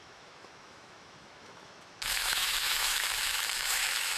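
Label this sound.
campfire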